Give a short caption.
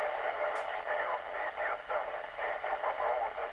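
Weak FM voice transmission from a 2-metre echolink station, heard through a Yaesu transceiver's speaker as narrow, band-limited radio audio mixed with hiss, its strength rising and falling as the signal fades.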